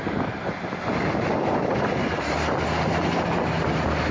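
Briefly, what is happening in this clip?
Engine of a Berliet off-road fire truck running as the truck drives slowly past at close range, with a low steady hum, and wind buffeting the microphone.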